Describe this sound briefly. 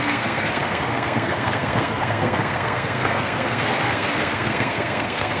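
Water flowing fast and steadily through a narrow channel in a field.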